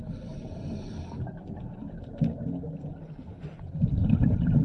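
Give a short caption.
Scuba regulator breathing underwater.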